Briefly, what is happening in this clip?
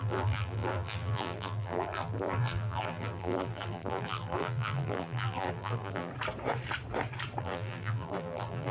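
A man chewing and biting a meal of rice and chicken curry eaten by hand.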